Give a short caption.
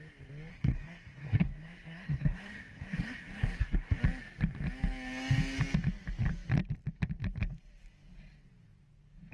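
Polaris Pro RMK 800 two-stroke snowmobile engine revving up and down through deep snow, with knocks and clatter from the sled over bumps.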